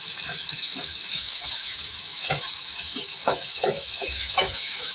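Onions, green chillies and ginger-garlic paste sizzling in hot oil in a metal pan, stirred with a wooden spatula that knocks and scrapes against the pan several times in the second half.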